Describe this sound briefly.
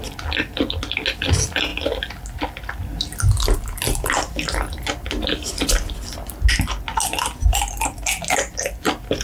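Close-miked chewing of soy-marinated raw shrimp: dense, rapid, wet mouth clicks and squishes.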